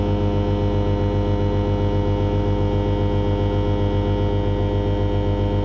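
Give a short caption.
Alisport Silent-in motorglider's self-launch engine and propeller running at a steady speed under power, heard from inside the cockpit.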